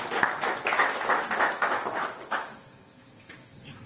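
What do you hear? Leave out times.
Congregation applauding.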